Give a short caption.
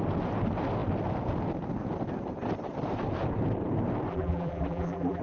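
Avro Lancaster's four Rolls-Royce Merlin V12 engines droning as the bomber flies past overhead.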